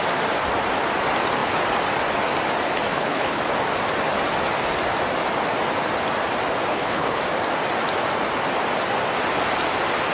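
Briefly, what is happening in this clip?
Steady soft hiss of falling precipitation with faint scattered ticks, like wet snow and sleet pattering down.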